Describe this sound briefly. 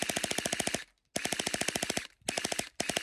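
Vasvarn UZI gel blaster firing full auto with its plain orange-tip barrel (silencer removed), shooting gel balls in rapid bursts.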